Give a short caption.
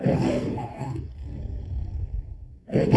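The lion roar of the Metro-Goldwyn-Mayer logo.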